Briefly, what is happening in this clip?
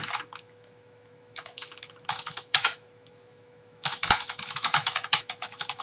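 Typing on a computer keyboard in several irregular bursts.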